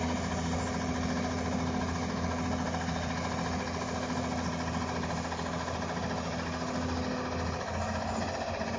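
Doosan DX300LC excavator's diesel engine running steadily under hydraulic load, with a dense mechanical clatter and a steady low hum, as the boom lifts the rock drill attachment; the hum shifts briefly about seven and a half seconds in.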